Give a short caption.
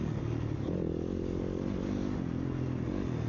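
Yamaha 250 off-road dirt bike engine under race load, its revs rising and falling over and over as the throttle is worked through tight woods turns.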